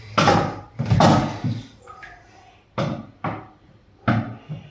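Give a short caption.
About seven irregular knocks and clatters as a stainless-steel wire bath rack is handled and set across the rim of a filled bathtub, with light water sloshing.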